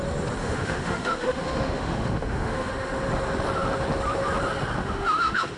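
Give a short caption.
Electric go-kart motor whining, its pitch rising and falling as the kart speeds up and slows through the corners, over a steady rumble of the kart rolling on the concrete track.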